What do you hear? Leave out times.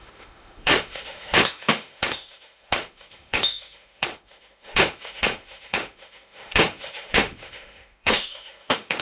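A string of about thirty pistol shots fired during a USPSA practical shooting stage, mostly in quick pairs.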